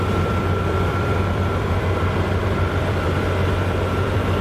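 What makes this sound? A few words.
combine harvester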